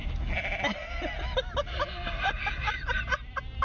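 A large mob of sheep bleating, many short calls overlapping, growing denser after about a second, heard from inside a car following them, with a low steady rumble underneath.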